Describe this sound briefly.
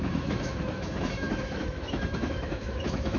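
Cars of a mixed freight train (tank cars, boxcars, covered hoppers) rolling past: steady wheel rumble with frequent clicks of wheels over the rail joints and a faint steady squeal.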